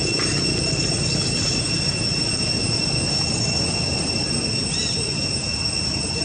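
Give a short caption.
Steady outdoor ambience: a continuous high insect drone over a low rumble.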